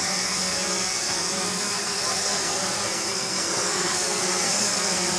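Several small quadcopter drones flying together, their propellers buzzing in a steady many-pitched whine whose tones waver slightly as the rotors adjust.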